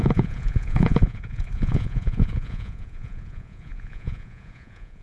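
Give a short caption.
Mountain bike rolling fast down a rough dirt and rock trail: a continuous rumble of tyres and wind on the microphone, broken by frequent irregular knocks and clatters from the frame, chain and suspension over rocks and bumps, in louder rough patches.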